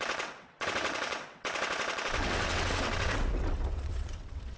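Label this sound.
gunfire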